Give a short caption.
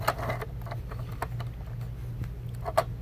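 Light clicks, taps and rubbing of a plastic scale-model semi truck being handled.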